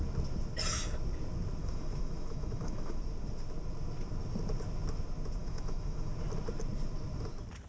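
Loud, steady low rumble of air buffeting the camera's microphone as the camera moves fast through the air, with a short hiss about half a second in.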